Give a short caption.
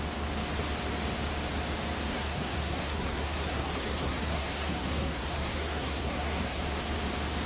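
Steady hiss with a low hum under it and a faint steady tone, the noise of a blank video signal with no programme sound.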